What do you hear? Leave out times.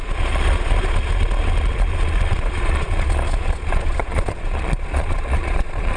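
Piaggio MP3 three-wheeled scooter riding along a road: its engine runs steadily under a heavy, constant low rumble of wind on the scooter-mounted microphone.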